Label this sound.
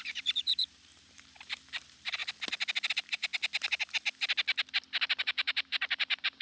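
animal call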